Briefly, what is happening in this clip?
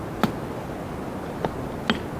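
Hatchet used as a hammer, driving pup-tent stakes into the ground.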